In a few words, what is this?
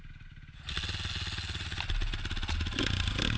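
dirt bike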